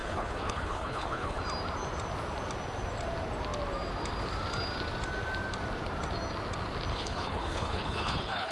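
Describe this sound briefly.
Soundtrack of a promotional video's dark opening played over a hall's PA.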